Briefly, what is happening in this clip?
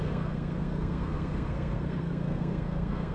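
Steady engine drone of a moving road vehicle, with a constant rush of road and wind noise.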